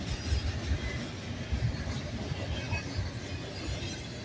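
Double-stack intermodal container train rolling past: a steady low rumble of the well cars' steel wheels on the rails, with small uneven swells.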